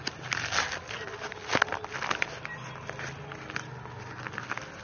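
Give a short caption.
A packaging bag crinkling and crackling as it is bitten and torn open with the teeth: a string of sharp, irregular clicks and crackles.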